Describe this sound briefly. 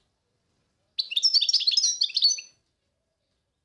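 A songbird singing two fast phrases of high, rapidly repeated notes.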